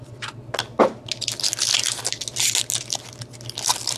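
Foil wrapper of a 2016-17 Upper Deck Trilogy hockey card pack being torn open and crinkled, after two sharp clicks about a second in.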